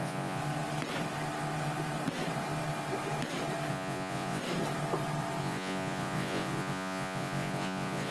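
Steady hum and hiss of running kitchen machinery, with scattered light clicks and taps as a knife works through fish on a plastic cutting board.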